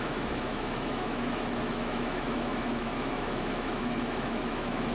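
Shelled corn pouring steadily out of an overhead holding bin's gate into a semi's grain trailer, an even rushing hiss that doesn't let up.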